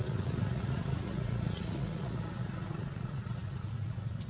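Steady low drone of an engine running, with a few faint sharp ticks over it.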